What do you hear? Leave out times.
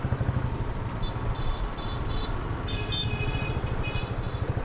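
City road traffic heard from a moving two-wheeler: a steady rumble of engines and wind on the microphone, with vehicle horns honking repeatedly.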